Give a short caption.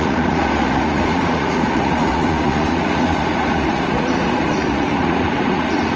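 Koleje Dolnośląskie electric multiple unit running along a station platform: a steady rumble of wheels on rails and running gear.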